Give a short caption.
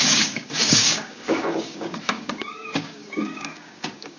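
Handling noise from fingers and mains wires on a set-top box's power supply board and metal case: scattered clicks and taps.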